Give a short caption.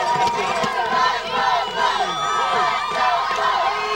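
Crowd of football spectators talking and calling out over one another: many overlapping voices at a steady level, with no single speaker standing out.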